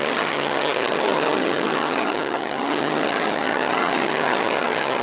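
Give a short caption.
A pack of dirt late model race cars running hard around a dirt oval, their V8 engines overlapping and rising and falling in pitch as they power through the turns and pass by.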